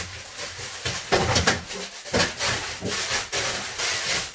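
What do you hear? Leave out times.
Plastic food packaging rustling and crinkling as groceries are handled and put away.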